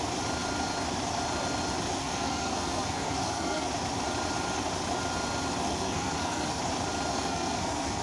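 A reversing alarm beeping about once a second over the steady running of a heavy vehicle's engine, with the beeping stopping about seven seconds in.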